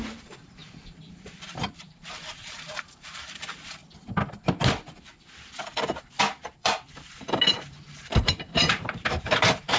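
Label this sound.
power tool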